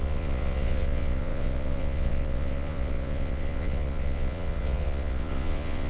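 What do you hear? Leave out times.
John Deere 4255's six-cylinder diesel engine running steadily under load from inside the cab, pulling and powering a John Deere 435 round baler that is picking up hay. A steady whine runs over the engine sound.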